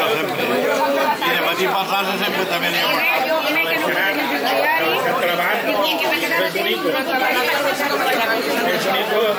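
Many people talking at once around dining tables: a steady hubbub of overlapping conversation in which no single voice can be made out.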